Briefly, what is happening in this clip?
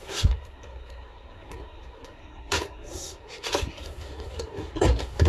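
Cardboard product box being opened and handled: scattered knocks and thumps as the flaps are worked open.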